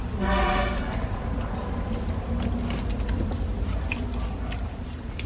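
Children chewing soft steamed rice cakes, with scattered small mouth clicks and smacks over a steady low rumble. A brief hummed voice sound comes about half a second in.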